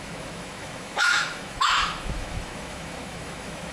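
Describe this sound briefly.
Shih Tzu puppy barking: four short yaps in two pairs.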